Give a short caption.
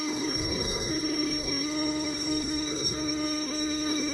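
CNC router spindle running with a steady high-pitched whine while a 0.5 mm conical bit engraves lines into birch plywood.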